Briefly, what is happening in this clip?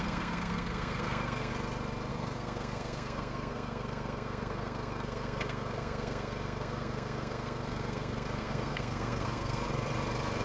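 Small engine running steadily at a constant speed.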